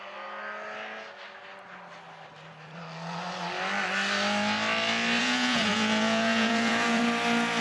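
Peugeot 206 rally car approaching at full effort. Its engine grows from faint to loud, with the note climbing under acceleration and dropping briefly twice at gear changes, and its tyres hiss on the loose dusty surface as it slides through the corner and passes close by.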